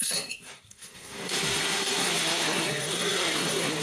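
2003 Yamaha Raptor 350 single-cylinder four-stroke engine: a short loud burst just after the start, then running loudly and steadily for about three seconds before dropping away suddenly near the end.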